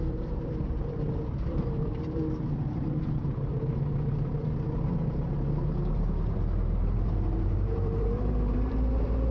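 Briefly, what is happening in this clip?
Tractor engine running, heard from inside the cab, its pitch drifting up and down as the engine speed changes.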